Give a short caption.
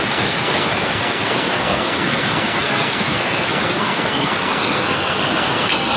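Rushing river water below a gorge, a steady even rush of noise.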